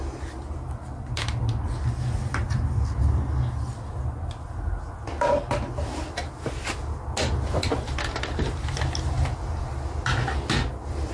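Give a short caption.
Scattered sharp clicks and knocks of hand work on a timber bench frame over a low steady hum.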